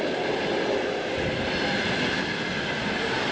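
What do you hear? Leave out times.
EP2K electric locomotive and its passenger coaches passing close by, wheels clattering over the rail joints.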